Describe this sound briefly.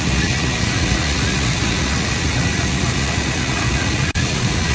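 Claas Xerion tractor's diesel engine running steadily as the tractor moves through corn stubble.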